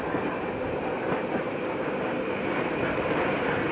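Small diesel shunting locomotive rolling slowly along the track with its engine running steadily and its wheels clicking over the rails.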